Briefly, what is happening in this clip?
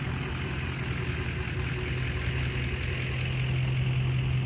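Pickup truck engine idling steadily, with a constant low hum.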